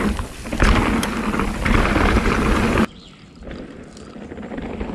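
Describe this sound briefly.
Mountain bike descending a dirt forest trail, heard from on the bike: tyres rolling over dirt and stones, the bike rattling over bumps, and wind rushing over the microphone.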